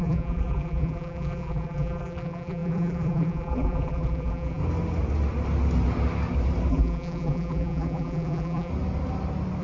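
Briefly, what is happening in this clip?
Inside a 2001 Nova LFS transit bus.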